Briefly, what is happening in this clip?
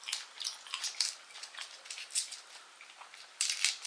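Shell of a baked shrimp cracking and crackling as it is peeled apart by hand, close to the microphone, in many sharp, crisp crackles that come quickly and irregularly.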